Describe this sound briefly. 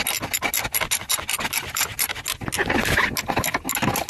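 Ratchet driving a Torx T30 bit on an extension, clicking rapidly and evenly as it backs out a bolt from the secondary air pump bracket.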